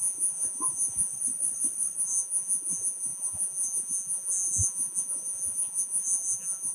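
Steady, high-pitched chorus of insects shrilling in the garden, with a few soft low thuds.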